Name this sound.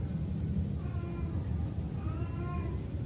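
cat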